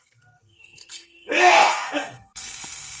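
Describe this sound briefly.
Maggi noodles with egg and vegetables frying in a wok over a wood fire, sizzling in stretches that start and stop sharply, with a spatula stirring in the pan.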